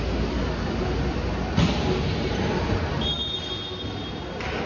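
One sharp volleyball hit about two seconds in, then a referee's whistle blown once for about a second and a half, over the steady noise of a large sports hall.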